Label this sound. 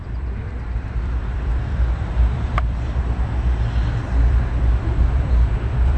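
ambient noise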